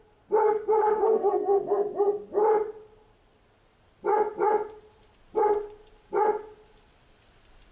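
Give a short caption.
A pack of dogs barking at knocking on the door, in bursts of several barks each.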